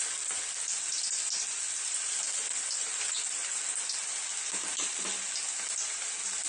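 Batter-coated okra deep-frying in hot oil in a kadai: steady sizzling with many small crackles and pops as pieces are dropped in. A single sharp knock near the end.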